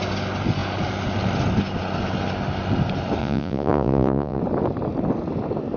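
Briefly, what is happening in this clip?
Rába 245 articulated tractor's six-cylinder diesel engine working under load while pulling a Farmet K600 seedbed cultivator.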